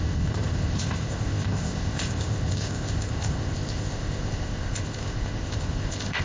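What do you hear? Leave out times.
Two young kittens romping.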